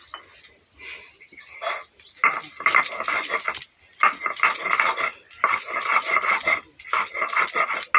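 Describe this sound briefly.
A stone muller rubbed back and forth on a flat grinding stone (sil-nora), crushing tomatoes into paste.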